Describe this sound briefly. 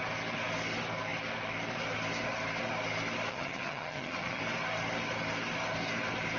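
Fishing boat's Komatsu marine diesel engine running steadily, an even unchanging drone with the cooling water pouring from the hull outlet.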